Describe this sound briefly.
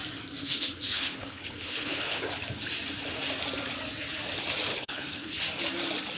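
Floodwater being swept across a tiled floor with a broom.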